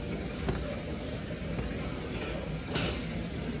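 Steady rumble of a car on the move, heard from inside the cabin, with a short tick about 3 seconds in.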